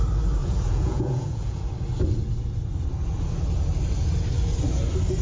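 A steady low rumble dominates, with a fainter hiss from a hand pump sprayer's wand misting coil cleaner onto an air-conditioning coil.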